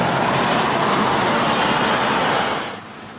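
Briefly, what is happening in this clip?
An SUV driving past on the road.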